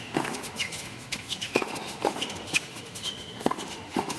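Tennis rally on an indoor hard court: a quick exchange of racket-on-ball strikes at the net, with sneakers squeaking on the court surface between the shots.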